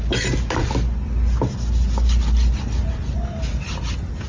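Large kitchen knife scraping and cutting along the skin of a whole pangasius catfish as it is scored: a few strong short strokes in the first second, then a run of lighter, quicker scrapes.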